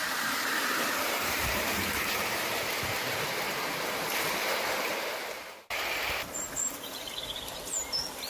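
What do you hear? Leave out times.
Model trains running on an outdoor garden layout.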